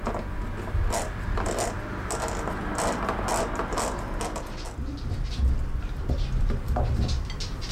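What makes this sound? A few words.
gas stove igniter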